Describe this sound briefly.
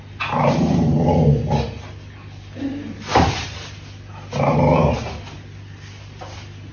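A dog barking and growling.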